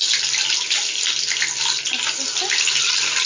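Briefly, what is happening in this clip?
Boiled eggs sizzling and crackling in hot oil in a shallow nonstick pan: a steady hiss with many small pops.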